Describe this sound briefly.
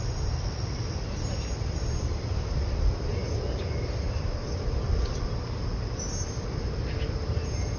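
Insects, crickets among them, trilling in one steady high-pitched drone over a low rumble.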